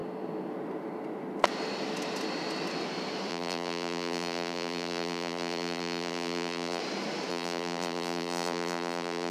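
Cabin noise inside a Boeing 737-700 on final approach: a steady rush of airflow and CFM56-7 engine noise, with a faint steady high whine. A single sharp click about a second in.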